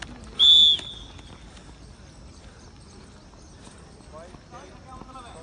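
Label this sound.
whistle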